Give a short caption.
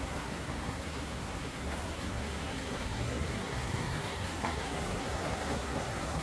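Steady rushing of water: a small stream running over rocks and water spilling off a wooden waterwheel.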